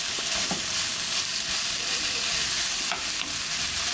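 Raw crumbled Argentine chorizo sizzling in hot oil with green onions in a nonstick pan, stirred with a wooden spoon: a steady high sizzle, with a couple of sharp clicks a little after three seconds in.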